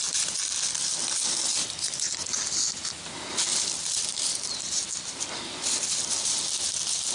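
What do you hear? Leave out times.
Hands and a small hatchet working loose, dry soil while planting onion sets in a furrow: irregular scraping and rustling of earth, with hands patting and pressing it down.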